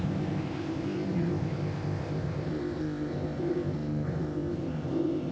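Motorboat engine running steadily as the boat tows a water-skier past, its note shifting a little about one and a half seconds in.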